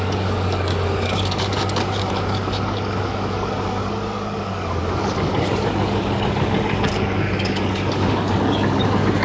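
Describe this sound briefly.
Diesel engine of heavy earthmoving machinery running with a steady low hum.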